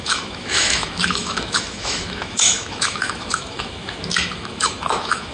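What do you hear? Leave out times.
A person chewing and biting food close to the microphone.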